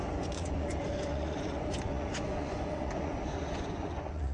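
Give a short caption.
Long Island Rail Road train running away down the tracks.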